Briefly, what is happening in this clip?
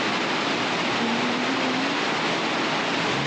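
Rushing mountain creek water, a loud steady noise.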